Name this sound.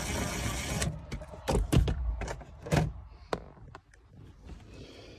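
impact driver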